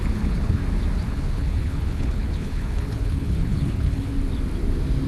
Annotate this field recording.
Small Town, Traffic Noise, Aircraft flying through, Distant thunder hit, Train traveling through, Sony PCM D50+ Soundman OKM II